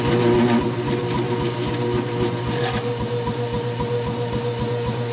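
Say-Mak power hammer's electric motor running, turning the flywheel through a cogged timing belt: a steady mechanical hum with a rapid low pulsing underneath.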